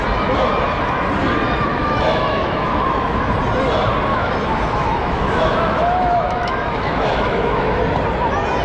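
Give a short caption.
Large indoor arena crowd talking all at once: a steady hubbub of many overlapping voices.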